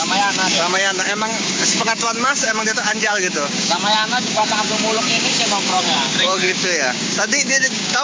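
A man speaking throughout, with road traffic running steadily behind him.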